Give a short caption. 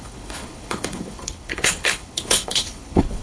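Sharp clicks and taps from guitar effects pedals being handled on a pedalboard.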